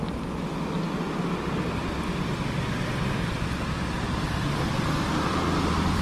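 Steady low rumble and hiss of wind buffeting the microphone, with no distinct events.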